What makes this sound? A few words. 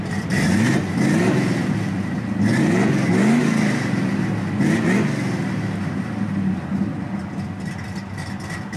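car engine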